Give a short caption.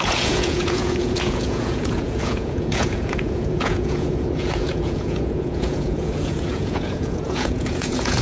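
Shovel digging into loose forest soil and needle litter.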